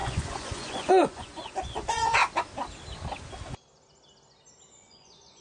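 Chickens clucking in short arched calls, with one loud cluck about a second in and a quick run of clucks near three seconds. The sound cuts off suddenly about three and a half seconds in, leaving near silence.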